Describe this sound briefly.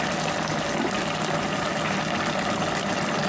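Mutton curry simmering and bubbling steadily in a pot, with a few light knocks of a wooden spatula against the pot as it is stirred.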